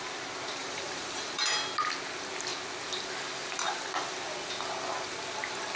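Samosas deep-frying in oil in a steel kadhai on low heat: a steady, gentle sizzle. A few sharp metal clinks from the slotted spoon against the pan, twice about one and a half seconds in and twice about three and a half seconds in.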